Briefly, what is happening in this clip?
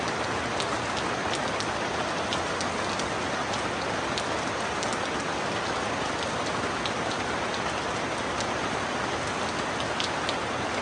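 Steady heavy rain falling, with scattered sharp ticks of single drops landing close by.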